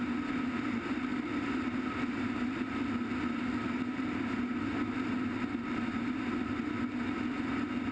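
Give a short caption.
Cargo aircraft in flight with its rear ramp open: steady engine drone mixed with the rush of air past the open ramp, and a thin steady whine on top, unchanging throughout.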